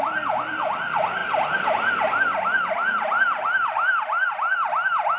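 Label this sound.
siren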